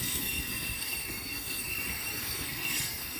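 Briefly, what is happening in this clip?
Amtrak passenger train of Amfleet coaches rolling past on electrified Northeast Corridor track.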